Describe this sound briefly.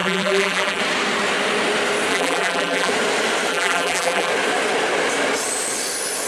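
Two PKP Intercity passenger trains pulling out side by side behind EP07 electric locomotives. The coaches of one roll close past with a steady rumble of wheels on rail.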